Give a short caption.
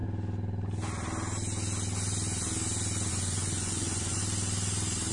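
Airbrush spraying satin varnish in hissing bursts that start and stop sharply.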